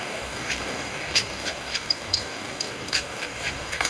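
Irregular light clinks and taps of a mortar and spoon against a stainless steel bowl, several ringing briefly, as pounded chili paste is scraped out of the mortar into the bowl, over a steady hiss of falling rain.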